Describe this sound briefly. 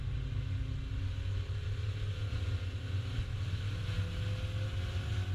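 Nissan 200SX's turbocharged four-cylinder engine heard from inside the cabin while the car is driven at speed. The revs climb and fall repeatedly over a steady rush of road and wind noise.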